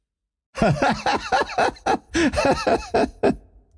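A man laughing in a run of short, pitched bursts, starting about three quarters of a second in after dead silence.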